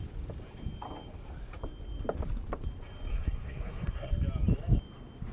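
Low steady rumble of a boat motor running at idle, with two sharp knocks a couple of seconds in and faint voices in the background.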